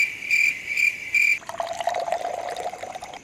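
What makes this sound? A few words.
cricket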